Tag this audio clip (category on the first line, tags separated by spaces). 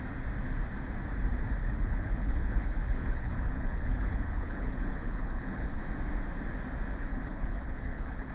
Soundscapes > Nature
artistic-intervention nature Dendrophone field-recording raspberry-pi soundscape weather-data data-to-sound modified-soundscape alice-holt-forest phenological-recording natural-soundscape sound-installation